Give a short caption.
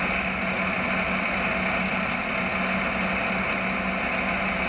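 V8 engine of a dirt crate modified race car heard from inside the cockpit.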